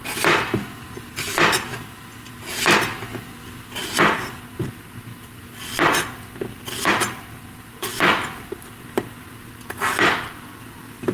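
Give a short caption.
Kitchen knife chopping vegetables on a cutting board.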